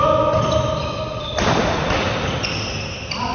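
Badminton rally in a large hall: a racket hits the shuttlecock sharply about one and a half seconds in, among high squeals of court shoes on the floor.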